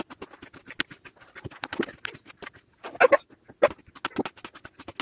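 Kitchen knife slicing raw potato into thin rounds on a plastic cutting board: a run of quick, irregular clicks of the blade meeting the board, with a few louder knocks a little past the middle.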